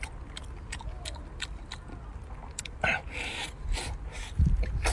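Wet clicks and smacks of a person eating cooked octopus, chewing and sucking on the soft flesh while tearing the head apart by hand. A few louder breathy puffs come about two and a half seconds in.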